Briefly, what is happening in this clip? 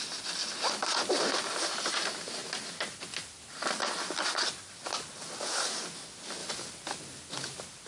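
A sheet of paper rustling and crinkling as hands fold it and press the creases flat, in short irregular bursts with a few sharper crackles.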